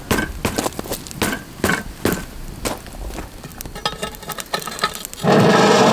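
Wood fire crackling with sharp pops. About five and a half seconds in, a loud scrape of metal on metal lasting about a second and a half, as the coal-covered cast-iron Dutch oven lid is shifted with a lid lifter.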